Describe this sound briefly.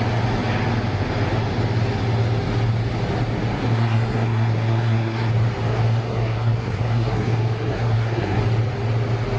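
Jet airliner engines running: a steady low drone under a broad roar.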